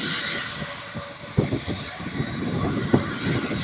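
Distant jet engines of a taxiing Boeing 787 airliner running at low power, a steady hiss and whine, with gusts of wind buffeting the microphone in irregular low rumbles.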